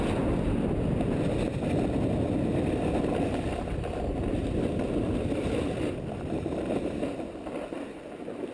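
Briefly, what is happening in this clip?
Wind rushing over an action camera's microphone and skis running on packed snow during a downhill run.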